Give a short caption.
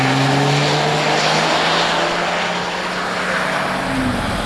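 Lotus Exige Sport 350's supercharged V6 engine driven hard.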